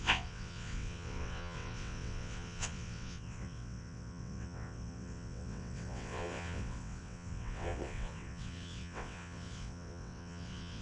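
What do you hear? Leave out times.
Steady low rumble aboard a fishing boat on the water, with a faint steady high hiss over it and a few short clicks and knocks.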